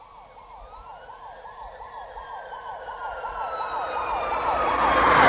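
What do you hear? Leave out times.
Siren-like wail fading in steadily.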